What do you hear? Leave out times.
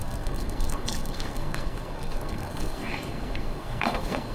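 Kitchen work: scattered clicks and light knocks of utensils and containers.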